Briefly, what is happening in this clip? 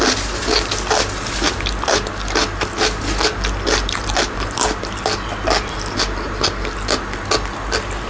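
Close-miked chewing of a spicy squid salad with raw vegetables and herbs.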